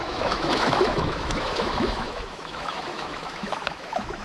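Small sea waves washing and lapping against rocks at the water's edge, the wash swelling about a second in and then easing off.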